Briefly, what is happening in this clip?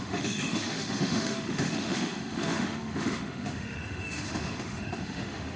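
Freight train cars rolling past, with a steady rumble and clatter of steel wheels on the rails.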